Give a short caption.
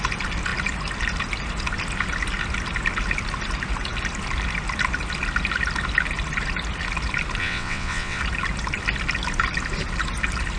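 Small forest stream trickling steadily over stones, with a low steady rumble underneath.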